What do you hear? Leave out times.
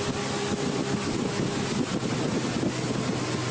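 Tour boat under way: its engine runs steadily beneath a loud rush of wind on the microphone and water along the hull.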